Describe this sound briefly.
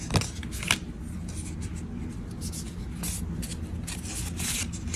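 Magic: The Gathering cards handled in the hands: a run of soft sliding and rubbing as cards are fanned and moved through the stack, with small card snaps.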